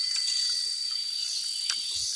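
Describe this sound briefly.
Insects calling in tropical scrub.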